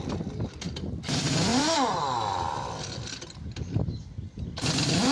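Heavy-duty pneumatic impact wrench working the wheel nuts of a truck trailer wheel, run in two short bursts, about half a second in and again near the end. Each burst has a rising-then-falling pitch as the tool spins up and down, over a hiss of exhaust air.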